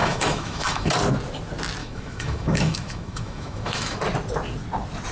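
Several people filing out of a dock through a door: scattered footsteps, shuffles and knocks, with two louder thumps about a half and two and a half seconds in.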